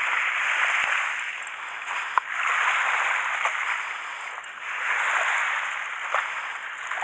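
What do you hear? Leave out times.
Small waves washing up on a beach.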